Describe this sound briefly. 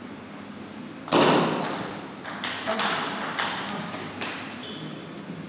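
Table tennis rallies: a celluloid ball clicking off rubber-faced paddles and bouncing on a Tibhar table in quick runs of sharp pings that echo around the gym hall.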